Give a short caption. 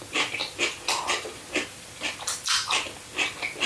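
A person chewing a mouthful of raw cabbage and vegetable salad with the mouth closed.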